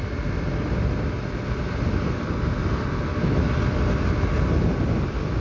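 Aprilia SR 150 scooter's single-cylinder engine running at speed, close to 100 km/h, heard from the rider's seat. A steady, heavy rush of wind over the microphone covers most of it.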